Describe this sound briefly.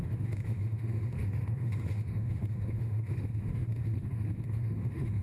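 Steady loud rushing and rumbling of wind buffeting the microphone of a camera on a moving mountain bike, with no break through the whole stretch.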